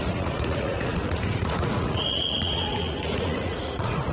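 Indoor ball game: a ball thumping and bouncing among players' footfalls, with one short referee's whistle blast a little after two seconds in.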